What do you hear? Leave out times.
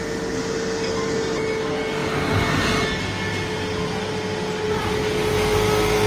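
Steady machine hum of a garment sewing floor, with a thin steady whine running through it.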